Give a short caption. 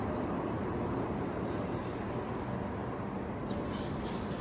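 Outdoor rumble that gradually fades.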